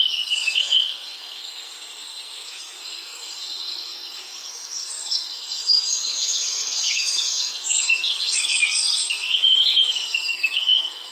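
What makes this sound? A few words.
bird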